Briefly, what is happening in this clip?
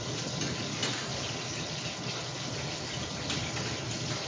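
Meat rolls (lumpia) shallow-frying in oil in a pan: a steady sizzle, with a few light clicks of a utensil against the pan.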